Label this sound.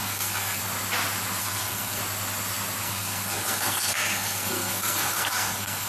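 watchmaker's tool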